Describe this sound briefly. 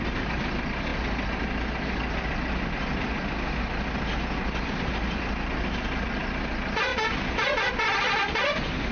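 Bus engine running steadily while driving, heard from inside the driver's cab.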